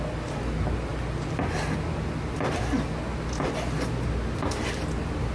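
Stainless steel chef knife chopping raw chicken breast into chunks on a cutting board: five sharp knocks of the blade striking the board, about one a second.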